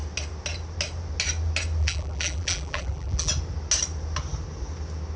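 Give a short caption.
Pestle and metal spoon knocking against a clay mortar as papaya salad is pounded and turned.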